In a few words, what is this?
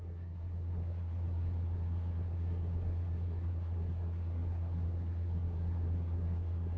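boat engine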